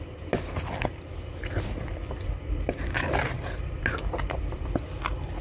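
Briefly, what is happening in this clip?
Pot of thick ogbono soup simmering, with irregular pops and clicks from bursting bubbles, about a dozen across the stretch.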